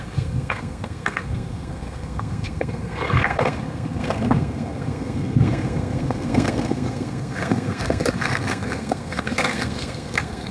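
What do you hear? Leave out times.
Skateboard on asphalt: scattered clacks.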